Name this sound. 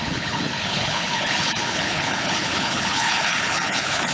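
airplane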